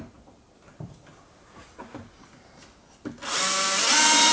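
Handheld power drill with a large-diameter bit boring holes through a bookcase's back panel: a few light knocks as the bit is set against the panel, then about three seconds in the drill starts with a loud, steady whine over the rasp of the cut.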